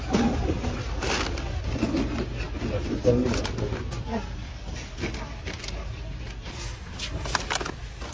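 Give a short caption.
Plastic produce bags crinkling and clear plastic clamshell fruit packs clicking and knocking as groceries are set into a wire shopping cart, over a steady low hum.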